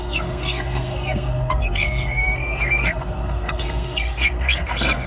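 Chickens calling softly: a string of short chirping clucks, with one longer, held note from about two to three seconds in.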